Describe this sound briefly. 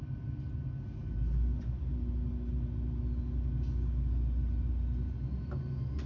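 Class 802 bi-mode train heard from inside the carriage as it begins to pull away.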